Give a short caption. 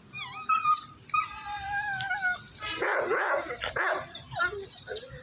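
Dogs whining and yelping in short, sliding high calls.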